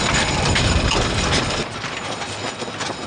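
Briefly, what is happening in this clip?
Wheeled film-equipment carts, a large fan on a dolly among them, rattling and clattering as they are pushed over pavement.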